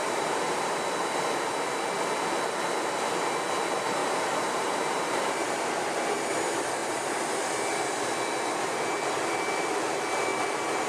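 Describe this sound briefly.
Jet aircraft in flight: a steady, even rushing noise with faint high whines held over it.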